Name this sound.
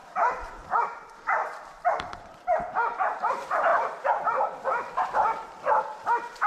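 dog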